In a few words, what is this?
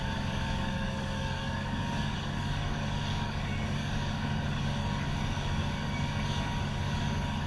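motorboat engine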